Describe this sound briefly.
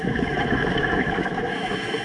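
Underwater sound heard through a diving camera's housing: a steady rumbling hiss, with the diver's exhaled scuba-regulator bubbles rushing past several times and scattered sharp clicks.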